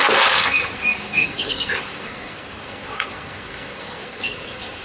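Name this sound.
water splash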